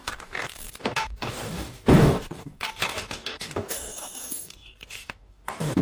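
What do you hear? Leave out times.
Close handling noise of things being rummaged through and taken out of a cardboard box: rustling, clinks and knocks.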